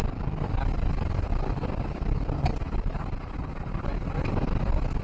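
Rally car driven on a gravel and dirt track, heard from inside the cabin: a loud, dense rumble of engine and road noise with a few knocks, distorted by the loudness and bumps.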